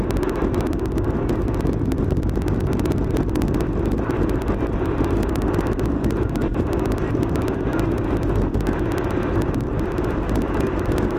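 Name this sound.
car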